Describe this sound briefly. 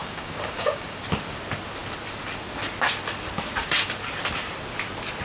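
Light, scattered scratching and rustling from a kitten's claws and paws moving on fabric upholstery.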